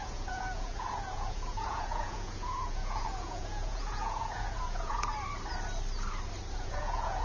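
A large flock of migrating birds flying over in long V-formation lines, many birds calling at once in a continuous chorus of short, overlapping calls.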